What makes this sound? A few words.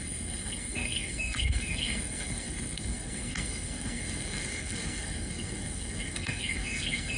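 bird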